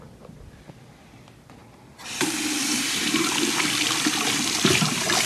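Water from a bathroom sink faucet starts suddenly about two seconds in, then runs steadily into the basin and over pretzels held in the stream.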